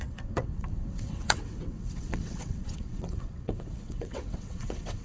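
Scattered knocks and clicks of footsteps and fishing gear being handled on a small boat's deck, one sharper knock about one and a half seconds in, over a steady low rumble.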